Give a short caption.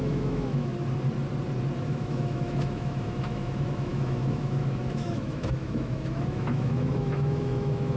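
JCB 3DX Super backhoe loader's diesel engine running as the machine drives. Its pitch rises and falls several times with the throttle.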